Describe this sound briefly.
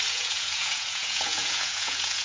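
Pieces of raw jackfruit sizzling steadily as they fry in hot oil in a non-stick kadhai, with a few soft knocks of a wooden spatula stirring them against the pan.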